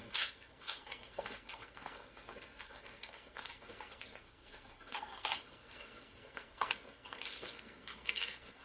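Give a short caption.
Pit bull eating tacos from a plate on the floor: irregular wet chewing and lip-smacking clicks.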